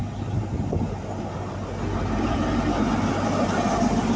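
Class 43 HST diesel power car arriving along the platform and passing close by, its engine running with a steady low hum. About halfway in it grows louder and adds a higher steady whine, loudest near the end as the power car goes past.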